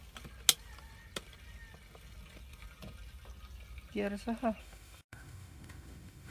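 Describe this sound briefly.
Liquid poured from a large plastic jug into a small plastic bottle: a faint trickle as the bottle fills.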